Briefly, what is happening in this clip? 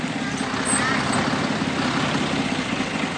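Vintage AEC lorry engines running as the lorries move slowly past.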